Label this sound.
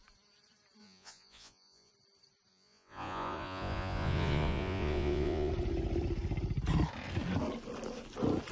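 leopard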